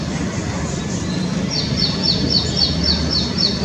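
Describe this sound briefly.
Sunbird singing.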